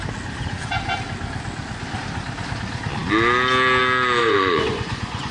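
A cow mooing once, a single call of about a second and a half that rises and then falls in pitch, starting about three seconds in.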